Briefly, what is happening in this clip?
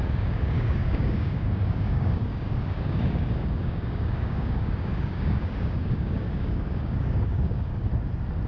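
Steady low rumble of wind and road noise heard from a moving motorbike in city traffic.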